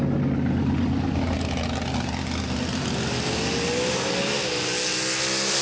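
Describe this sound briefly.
Drag-racing pickup truck at full throttle as it launches down the strip. The engine note climbs steadily.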